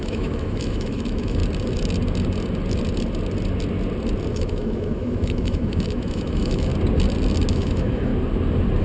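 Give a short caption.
Inside the cabin of a BMW 125d at speed: its four-cylinder turbo-diesel engine runs under a steady road and tyre roar. The engine note holds and shifts as the car runs at about 120 km/h.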